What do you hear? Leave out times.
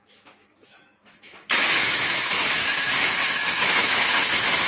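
Maharaja Whiteline Powerclick+ 750-watt mixer grinder grinding whole dried turmeric in its small stainless-steel dry-spice jar.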